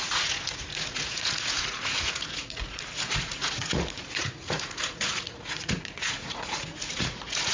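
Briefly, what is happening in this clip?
Crumpled tissue paper crinkling and rustling under the hands as it is pressed, smoothed and folded down onto a glue-coated canvas.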